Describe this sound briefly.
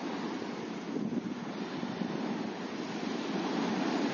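Small sea waves breaking and washing up a sandy beach.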